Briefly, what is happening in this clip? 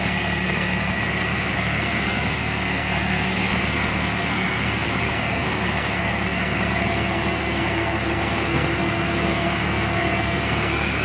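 New Holland 3630 tractor's three-cylinder diesel running steadily under load while driving a KS straw reaper through the PTO, its engine drone mixed with the whir and hiss of the reaper's cutting drum and blower throwing chopped straw.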